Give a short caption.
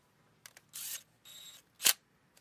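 A cordless driver runs in three short bursts, spinning the upper intake plenum bolts in, with sharp metallic clicks and clinks of bolts, washers and sockets between the runs.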